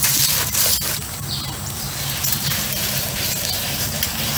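A dog digging in loose sandy dirt with its front paws, making quick, irregular scratches as the dirt is flung back. A faint, steady low hum runs underneath.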